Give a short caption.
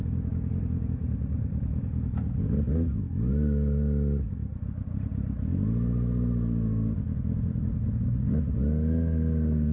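Kawasaki Ninja ZX-6R inline-four engine accelerating through the gears, its pitch rising and dropping at each shift several times.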